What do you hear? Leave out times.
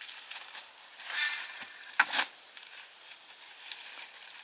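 A small animal's high-pitched cries, about six short calls that bend up and down in pitch, with scattered crackles in between.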